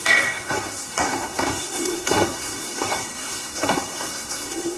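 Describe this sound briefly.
A steel ladle stirs and scrapes grated carrot and coconut in a metal pan, with a run of irregular clinks and scrapes of spoon on pan.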